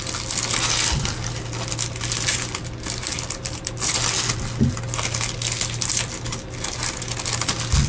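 Foil wrappers of Bowman baseball card packs crinkling and crackling as the packs are handled and opened, with a couple of soft knocks. The crinkling dies down near the end.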